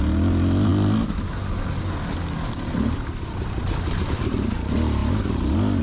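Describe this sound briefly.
Beta RR enduro motorcycle engine revving up and down again and again as it is ridden along a muddy trail.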